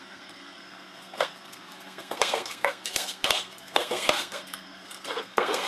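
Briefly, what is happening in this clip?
A run of sharp clicks and knocks.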